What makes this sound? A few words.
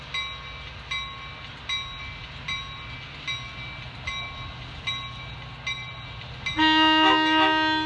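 train horn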